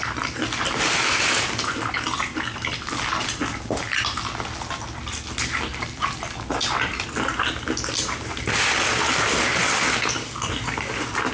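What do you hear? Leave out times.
Close-miked eating.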